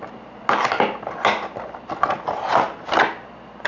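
Cardboard model box and clear plastic tray being handled and slid out: a run of short scrapes, rustles and light knocks for about two and a half seconds.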